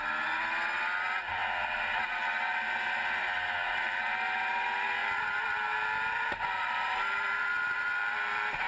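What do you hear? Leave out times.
Onboard sound of a Global GT Light sports-prototype race car's engine at racing speed.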